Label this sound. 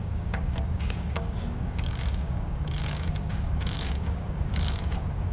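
ratchet wrench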